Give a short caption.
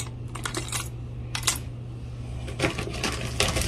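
Costume jewelry being handled.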